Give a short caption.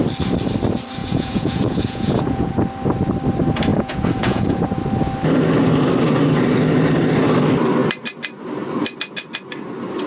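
Electric arc welding crackling and sputtering in several runs with short breaks, tacking the layered steel billet together.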